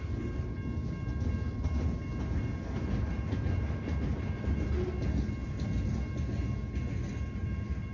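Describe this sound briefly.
Freight train of lumber cars rolling past with a steady low rumble of steel wheels on rail.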